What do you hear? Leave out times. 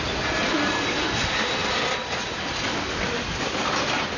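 Freight train hauled by Union Pacific 1158 rolling past, its wheels clicking steadily over the rail joints.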